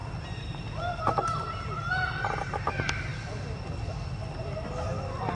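A drawn-out pitched animal call starting about half a second in and lasting roughly two seconds, its pitch rising slowly, over a steady high whine in the background.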